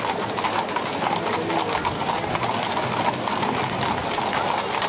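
Several horses walking on a paved street, their hooves clip-clopping in a dense, overlapping clatter.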